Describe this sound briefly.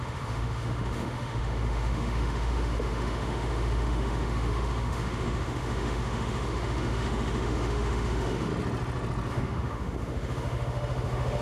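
Motorcycle engine heard from on board.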